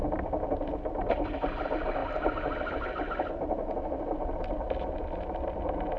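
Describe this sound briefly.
Steady mechanical hum and low rumble of an engine or motor.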